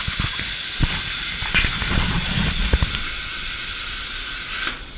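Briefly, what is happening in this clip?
Hypertherm Powermax 125 plasma torch on a CNC gantry cutter, cutting 5 mm steel plate: a steady high hiss of the plasma arc with occasional crackling.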